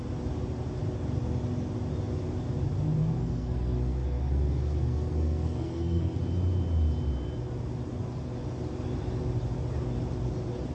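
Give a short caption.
A standing diesel passenger train idling: a steady engine and generator hum with a low rumble.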